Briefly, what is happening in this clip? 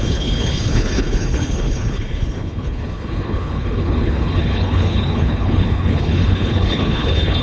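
Freight train noise: a double-stack container train rolling past.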